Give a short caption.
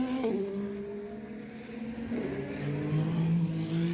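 Endurance race car engines passing through a chicane.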